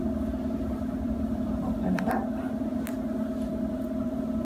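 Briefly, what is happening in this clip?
Steady mechanical room hum, two fixed tones over a low rumble.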